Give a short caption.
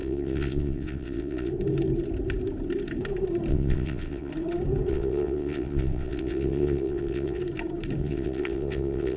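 Underwater noise picked up by a submerged camera: a low drone that wavers slowly up and down in pitch, with scattered faint clicks.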